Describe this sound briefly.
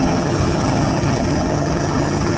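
DIY electric snowmobile with an ME1115 electric motor under way on snow: a steady low hum from the drive, under a loud even rush of track and wind noise.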